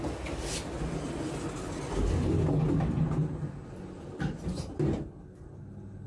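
Elevator doors sliding shut: a rumble, then a sharp clunk about five seconds in. After the clunk the surrounding noise drops away, leaving a steady hum inside the closed car.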